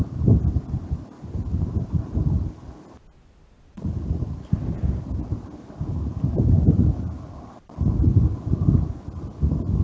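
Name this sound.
microphone noise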